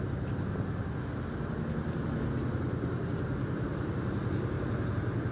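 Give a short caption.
Cargo ship's diesel engine running at cruising speed, a steady low drone heard from the open deck.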